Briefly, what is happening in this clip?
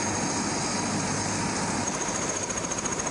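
Helicopter's turbine engine and main rotor running while parked on the ground, a steady high whine over a dense rushing drone.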